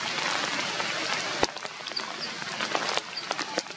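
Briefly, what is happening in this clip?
Rain falling on tree foliage: a steady hiss with scattered sharp drips and taps.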